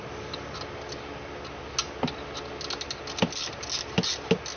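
Wrench tightening the bolts on an A/C compressor mount: sharp metallic clicks and taps, some in quick little runs, starting about two seconds in.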